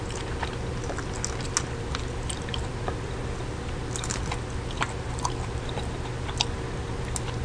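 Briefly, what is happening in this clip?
Sparse small clicks and crackles of a cooked jumbo shrimp's shell being peeled off by hand, and of shrimp being chewed, over a steady low hum.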